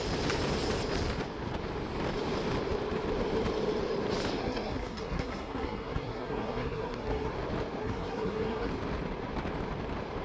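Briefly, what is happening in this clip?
Passenger train running at speed, heard from an open carriage window: a steady rumble of the coaches' wheels on the rails with wind buffeting the microphone.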